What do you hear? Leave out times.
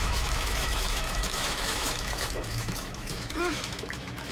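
Lay's chip packets crinkling and rustling as they are handled, with a run of small irregular crackles.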